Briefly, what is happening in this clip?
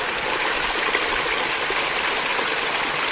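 Mountain creek running steadily, an even rush of water with no breaks.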